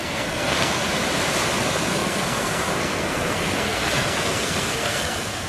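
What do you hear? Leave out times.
Jet engine noise from a Saudia Boeing 777-300ER's GE90 engines as the airliner comes over the shore and flares to land.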